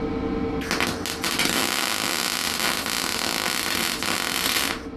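Wire-feed welder arc crackling as a tack weld is laid on the frame tubing: a couple of short starts about a second in, then a steady weld of about three seconds that cuts off near the end.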